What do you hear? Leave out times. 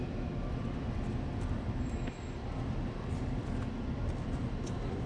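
Steady low machinery hum and rumble, unchanging throughout.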